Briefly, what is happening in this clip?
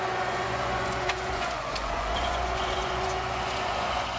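Forestry tractor's diesel engine running under load as it pulls a loaded log trailer over rough forest ground, its pitch drifting as the load changes.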